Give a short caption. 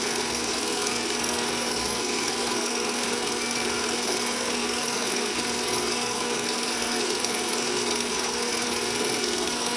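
Home-movie film projector running, its film-advance mechanism giving a steady rapid clatter with a constant hum.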